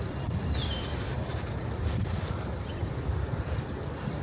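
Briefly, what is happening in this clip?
Outdoor town-centre ambience.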